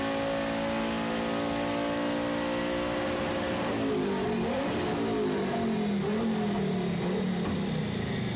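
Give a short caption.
Turbocharged 2.3-litre VW VR5 five-cylinder engine on a chassis dyno, pulling at full throttle on wastegate boost pressure alone.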